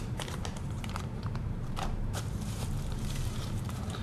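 Thin plastic parts bags and a bubble-wrap pouch crinkling as they are handled, with irregular small crackles and clicks throughout.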